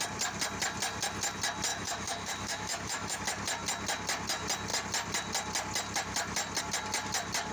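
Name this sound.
hydraulic post driver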